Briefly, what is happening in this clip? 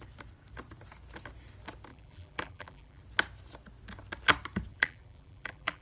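Hand screwdriver turning a screw into a plastic batting helmet shell to fasten a C-flap: irregular light clicks and ticks.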